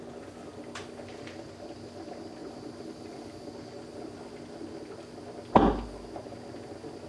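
One sharp pop about five and a half seconds in: oxyhydrogen (HHO) gas from a stainless-steel-plate electrolysis cell igniting in a small plastic bottle, not much of a bang. Underneath, steady bubbling of the running electrolyzer cells.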